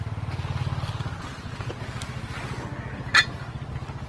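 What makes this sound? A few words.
engine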